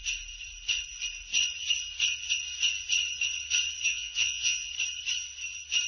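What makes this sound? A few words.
sleigh bells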